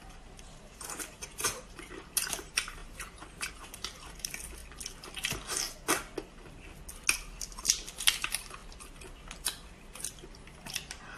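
Raw black tiger prawns being peeled by hand and sucked from the shell: irregular crisp cracks and clicks of shell breaking and being pulled apart, with eating sounds at the lips.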